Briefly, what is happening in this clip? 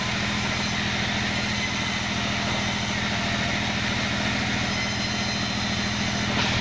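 Band sawmill running steadily, its blade ripping kenanga wood boards fed through by hand.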